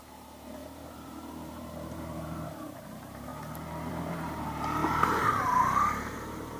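A small motor scooter riding up and passing close by: its engine hum grows louder, peaks with a swooping whine about five to six seconds in as it goes past, then fades away.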